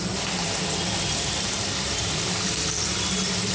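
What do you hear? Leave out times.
Shankarpoli dough pieces deep-frying in hot oil.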